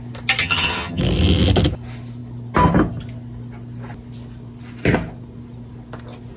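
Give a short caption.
Ice, a spoon and glassware clinking on a counter.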